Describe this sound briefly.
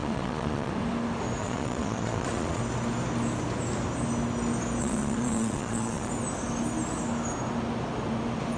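Tokaido Shinkansen 923-series Doctor Yellow train running alongside the platform: a steady rumble of wheels and running gear with a steady low hum.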